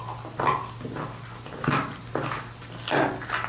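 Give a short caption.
Dog gnawing and crunching cooked pork bones: irregular sharp cracks of bone between its teeth, mixed with chewing.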